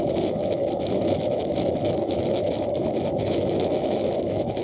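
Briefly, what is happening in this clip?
Steady rolling noise of wheels on an asphalt path while travelling at an even speed, a dense hum with a fainter hiss above it, heard through an action camera's case.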